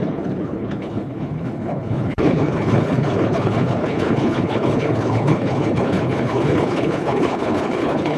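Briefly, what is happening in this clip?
GCI wooden roller coaster train running over its wooden track: a steady, loud rumble and clatter of wheels.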